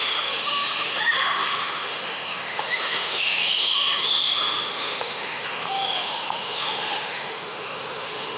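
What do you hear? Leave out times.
Outdoor woodland ambience.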